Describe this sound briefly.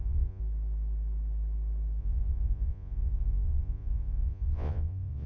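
Ford Fiesta race car's EcoBoost engine idling steadily, heard from inside the caged cabin.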